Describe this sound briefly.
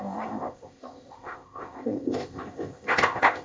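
Brahma roosters clucking in a long run of rapid pulses.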